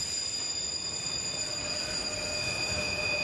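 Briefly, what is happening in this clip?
Freight train of autorack cars rolling past: a steady rumble of steel wheels on the rails.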